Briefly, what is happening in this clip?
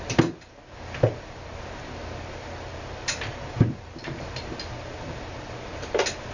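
Scattered clinks, clicks and knocks of hand tools and Echo CS-400EVL chainsaw parts being handled on a workbench during disassembly, over a steady low hum.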